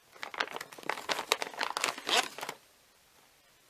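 Clear plastic bag crinkling in irregular bursts as a hand rummages inside it and pulls out a small first-aid case. The crinkling stops just under three seconds in.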